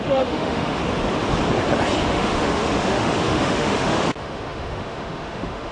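Rushing mountain river tumbling over boulders: a steady, loud whitewater rush. About four seconds in it cuts off abruptly to a quieter, steady background hiss.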